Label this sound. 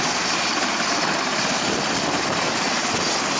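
RC helicopter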